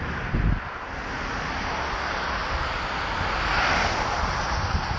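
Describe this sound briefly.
Wind buffeting a helmet-mounted action camera's microphone on a moving bicycle: a steady low rumble.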